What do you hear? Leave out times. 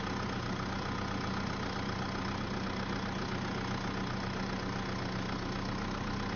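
A tractor-style engine idling steadily, holding the same pitch and level throughout, with no revving.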